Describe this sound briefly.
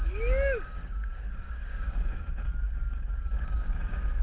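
Airflow buffeting the microphone during a paraglider flight.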